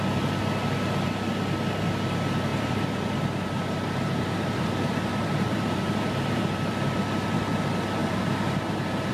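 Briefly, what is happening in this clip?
Helicopter cabin noise in flight: the steady drone of the rotor and engine heard from inside the cabin, with a thin, steady high whine over it.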